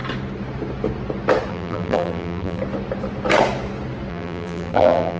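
Plastic air cleaner cover being pulled off a small log-splitter engine: a few sharp plastic clicks and knocks, the loudest a little past halfway, over a steady low hum.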